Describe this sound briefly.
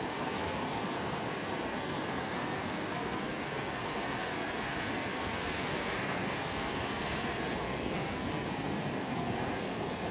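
Atlantic surf breaking on a rocky beach: a steady, continuous rush of waves.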